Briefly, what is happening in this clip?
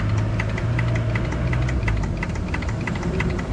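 Diesel engine of a Shaktiman (MAN 415) military truck running steadily with a rapid, even knock, its low drone shifting pitch briefly a couple of times. It has just been cold-started after standing unused for years.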